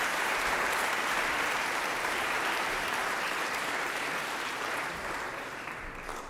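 Audience applauding, steady at first and dying away over the last couple of seconds.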